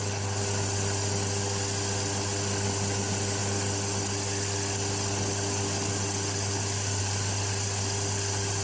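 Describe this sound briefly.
Electric burr coffee grinder running steadily, grinding coffee beans at a fine setting for espresso.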